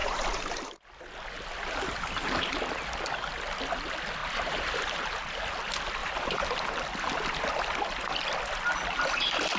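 Stream water running steadily, with a few short faint clicks and knocks on top.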